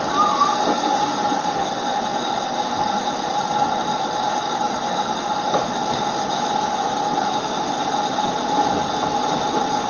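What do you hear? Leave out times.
Front-loading washing machine running, its drum turning a load of clothes with a steady whirring hum.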